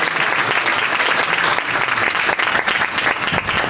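Audience applauding: steady, dense clapping from many hands in a hall.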